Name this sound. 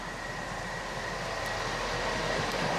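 diesel train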